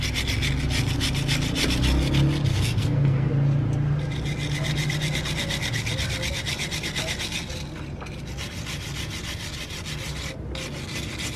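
A stiff wooden-backed wire brush is scrubbed hard over the wet cylinder and head of a Honda CD70 engine in rapid back-and-forth strokes. The scrubbing pauses briefly about two and a half, seven and a half and ten and a half seconds in.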